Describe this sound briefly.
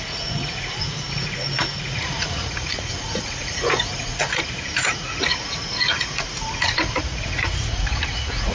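Tropical forest insects buzzing in steady high tones.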